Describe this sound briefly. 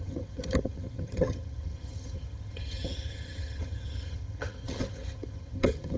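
Fine wire being wrapped around a metal umbrella rib to splint it: scattered small clicks and knocks of wire and tool on the rib, with the umbrella's nylon canopy rustling.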